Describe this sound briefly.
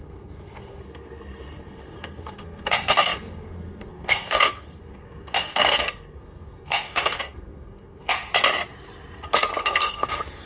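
Plastic pop-up dice dome pressed again and again, the die clattering inside the clear bubble. There are about eight short rattling bursts, the last one longer. After them come faint light clicks of plastic game pieces being handled.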